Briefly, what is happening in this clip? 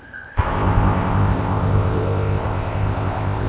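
Traffic passing on a multi-lane road, with wind noise on the microphone.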